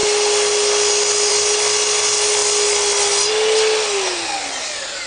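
Miter saw cutting through a red oak 1x4, its motor whining steadily. About three and a half seconds in the whine rises briefly, then falls away as the blade winds down.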